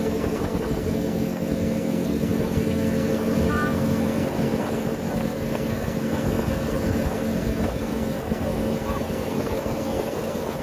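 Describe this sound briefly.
Outboard motor driving a motorboat at speed, with a steady engine drone over the rush of water from the hull and wake.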